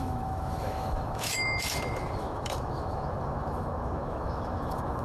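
Two sharp clicks about half a second apart, the first with a brief high metallic ring, then a fainter click, over steady outdoor background noise.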